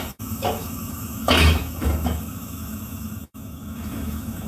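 A lid set down on a frying pan on a gas hob, one sharp clank about one and a half seconds in, with a few lighter knocks of kitchenware around it.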